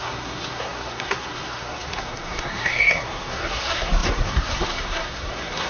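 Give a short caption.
Steady low engine drone of the fisheries surveillance ship KN-290 under way, over the rushing wash of its bow wave on the river.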